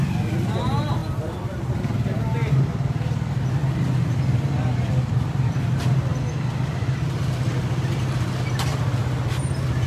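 A motor vehicle engine idling steadily close by, with a few sharp clicks in the second half.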